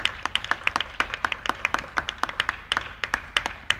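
Scattered applause from a small audience, the separate hand claps distinct, cutting off suddenly at the end.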